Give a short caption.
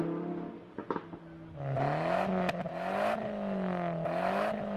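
A sequence of sports-car engine sounds. A Lamborghini Huracán's V10 accelerates with a rising note.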